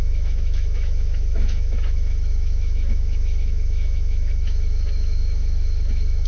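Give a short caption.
A steady low hum throughout, with a few faint light clicks of a spoon against a bowl or cup and quiet chewing.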